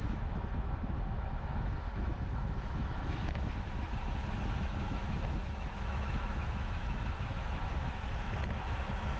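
Steady, loud wind rumble buffeting a bike-mounted camera's microphone as a road bike rides at about 28 mph in a racing pack.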